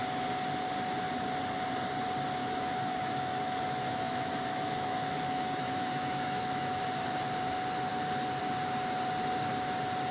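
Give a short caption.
Loud, steady industrial din of a steel melt shop.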